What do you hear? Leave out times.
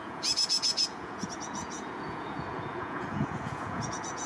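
Great tits calling.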